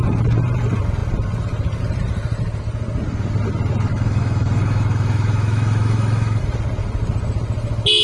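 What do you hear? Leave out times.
A motorcycle engine runs steadily under way, heard from the rider's seat.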